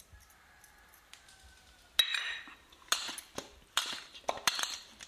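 Stainless steel plate clanking as fish are rubbed with marinade by hand. One sharp clank about two seconds in leaves the plate ringing, followed by a run of irregular clinks and knocks of fish and fingers against the metal.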